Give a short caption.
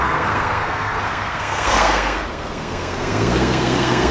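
Turbocharged four-cylinder hot hatchbacks accelerating hard one after another: a Volkswagen Golf 7 R's exhaust rising in pitch through several quick upshifts, with sharp cracks at the shifts.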